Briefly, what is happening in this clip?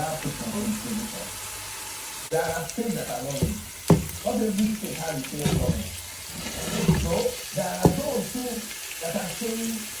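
Egusi (ground melon seed paste) frying in hot palm oil.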